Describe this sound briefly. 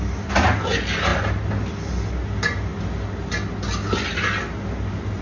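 Steel spoon scraping and clinking against a stainless steel bowl while stirring popped amaranth into sticky jaggery syrup.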